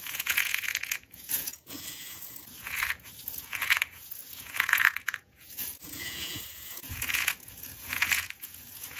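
A heap of dry, brittle coloured flakes crushed and squeezed in bare hands: a run of crisp crunches, one burst with each squeeze, roughly one a second.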